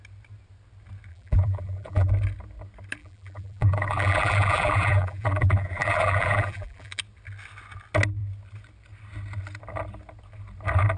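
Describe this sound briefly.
Footsteps crunching and rustling through dry leaves and twigs, over a low rumble of handling noise on a gun-mounted camera.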